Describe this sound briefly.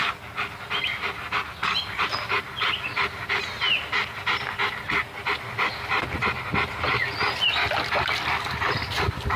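A large black dog panting in a quick, steady rhythm, hot from a walk.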